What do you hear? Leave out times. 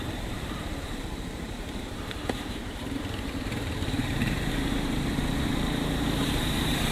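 Motorcycle engine running steadily while riding.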